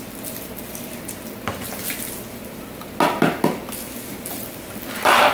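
Spice containers being shaken and handled over a raw beef roast: three quick, sharp clicks a little under three and a half seconds in, then a short, louder scuff near the end.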